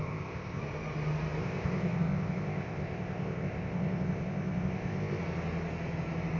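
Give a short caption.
Caterpillar 777 mining haul truck's diesel engine running under way, heard from inside the cab.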